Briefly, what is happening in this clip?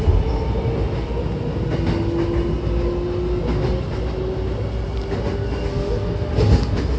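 Hankyu electric train heard from inside the car while running between stations: the motor whine rises in pitch as it gathers speed, over a steady rumble of wheels on rail. A few sharp knocks and clacks come from the wheels over rail joints.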